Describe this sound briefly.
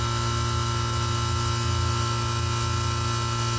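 Reciprocating compressor of a Goodman GSZ13 heat pump humming steadily through a defrost cycle.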